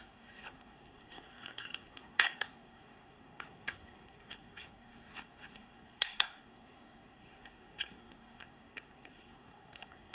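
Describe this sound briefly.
Metal spatula tool scraping and digging pressed eyeshadow out of its compact: irregular scratches and sharp clicks as the tip hits the pan and case.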